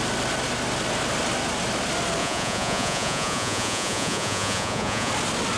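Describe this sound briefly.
Argo amphibious tracked vehicle's engine running hard under load as the machine churns through deep mud and water: a loud, steady engine-and-splash noise with no let-up.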